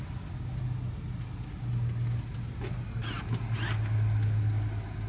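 Electric motors of the 2017 Mercedes-Benz GLS550's power-folding third-row seats running as the seats fold down at the push of a button. They make a steady low hum that swells about one and a half seconds in and again about three and a half seconds in.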